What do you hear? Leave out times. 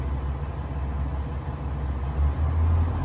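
JR West KiHa 47 diesel railcar pulling out of the station: a low diesel rumble that grows gradually louder as the cars move off past the platform.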